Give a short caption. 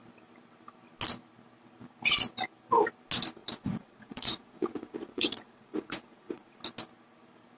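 Metal spoon clicking and scraping against a small ceramic cup and dabbing at a wet tissue, an irregular run of short taps and clinks.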